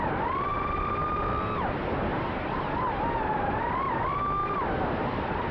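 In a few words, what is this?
racing drone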